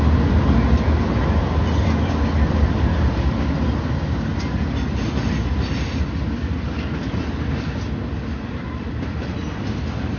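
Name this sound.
freight train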